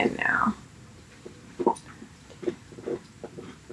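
A woman's voice for a few words at the start, then near silence broken only by a few faint, short ticks and rustles.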